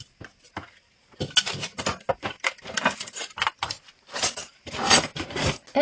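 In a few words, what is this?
kitchen utensils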